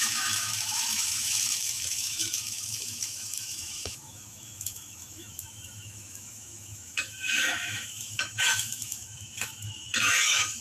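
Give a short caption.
Egg-batter-dipped bread slices sizzling in butter on a flat griddle just after one is flipped with a metal spatula: a knock as it turns over.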